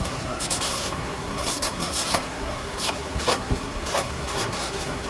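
Felt-tip marker writing on paper: a run of faint, short scratching strokes as letters and symbols are drawn.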